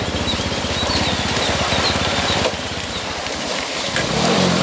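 An engine running with a rapid, even chug that drops back a little past halfway and picks up again near the end, with small birds chirping high over it.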